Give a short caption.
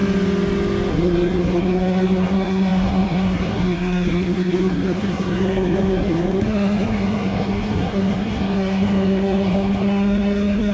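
Honda CBR600RR inline-four engine running at steady cruising revs, heard from the rider's seat with wind noise underneath.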